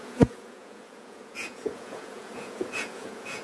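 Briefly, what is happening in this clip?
Honeybees of a Buckfast colony humming steadily over an open hive.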